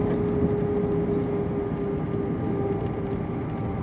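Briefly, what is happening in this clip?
Cabin noise inside an Airbus A320 on its landing rollout.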